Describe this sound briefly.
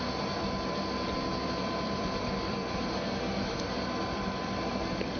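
Steady machine noise from a running motor: an even drone with a constant high whine over it, holding level throughout.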